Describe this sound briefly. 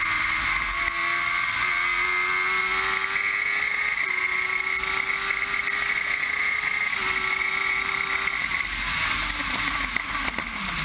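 Formula Jedi single-seater's motorcycle engine heard from the cockpit.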